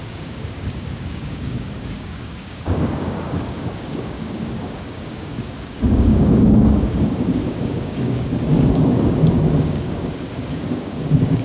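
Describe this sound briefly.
Thunder rumbling again and again over steady rain.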